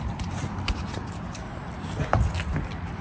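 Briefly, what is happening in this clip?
Phone handling noise and footsteps as a person moves about with the phone in hand.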